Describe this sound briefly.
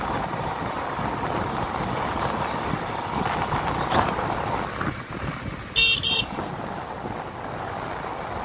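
Steady road and traffic noise heard from a vehicle moving along a road, with several short, sharp, high-pitched bursts.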